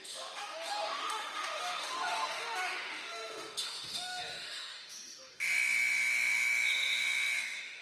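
Gym scoreboard buzzer sounding once, a steady tone of about two seconds that starts a little over five seconds in: the game clock has run out, ending the period. Before it, players' and spectators' voices and ball bounces on the court.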